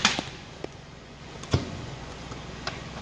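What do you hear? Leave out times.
Flat-soled leather boots treading on raw chicken pieces and a plastic food tray on a concrete floor. A few light clicks give way to about half a dozen sharp cracks and crunches.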